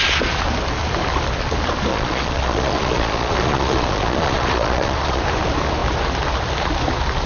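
Strong wind on the microphone over the wash of the sea: a steady rush with a low rumble. A short hiss comes right at the start.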